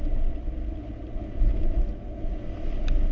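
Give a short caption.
Tropical-storm wind buffeting the nest-box camera's microphone: a steady low rumble that swells and dips with the gusts, with an even hiss of rain over it.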